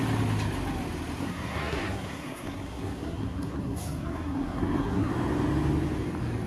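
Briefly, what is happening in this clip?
Diesel engine of a Nissan UD truck running.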